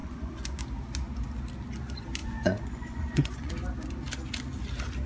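Firewood crackling and popping in an open cooking fire under a pot, with irregular sharp snaps scattered over a low steady hiss.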